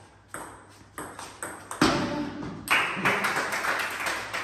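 Table tennis rally: the celluloid ball clicks off the bats and table about every half second, with a loud hit a little over one and a half seconds in. A louder, unsteady rush of sound follows for about two seconds.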